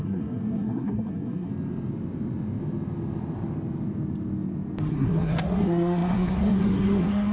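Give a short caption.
Audi RS3's turbocharged five-cylinder engine heard from inside the cabin, pulling through the gears, its pitch rising and dropping at each shift.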